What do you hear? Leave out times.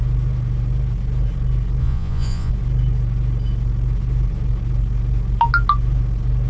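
Honda Accord engine idling steadily, heard from inside the cabin.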